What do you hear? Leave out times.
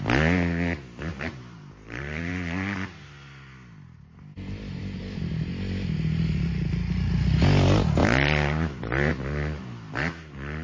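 Honda CRF250R dirt bike's four-stroke single-cylinder engine revving hard as the bike accelerates past and away, the pitch climbing and falling through the gears, over several passes. The sound jumps abruptly in level a few times where clips are cut together.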